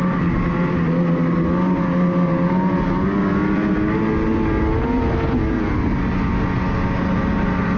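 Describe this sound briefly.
Snowmobile engine running steadily under throttle while riding.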